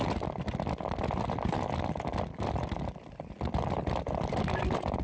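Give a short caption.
Wind buffeting the microphone, mixed with the continuous rumble and rattle of riding fast down a rocky dirt trail. The noise is steady and loud, with no engine note in it.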